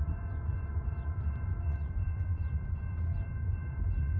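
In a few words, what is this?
crossing bell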